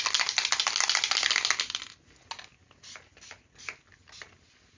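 A small pump spray bottle of Distress Oxide spray spritzed in a fast run of hissing sprays for about two seconds. After that come soft scattered rustles and taps as gloved fingers toss the damp seam binding.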